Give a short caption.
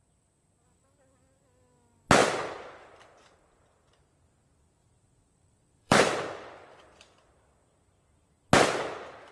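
Suppressed gunshots from an AR-15 firing 55-grain M193 ball through a 3D-printed titanium PWS BDE 7.62 suppressor.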